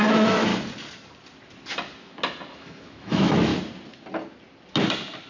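Metal parts of a telecom equipment cabinet scraping, sliding and clunking as pieces are pulled out and handled, with a loud scrape at the start and a sharp click about five seconds in.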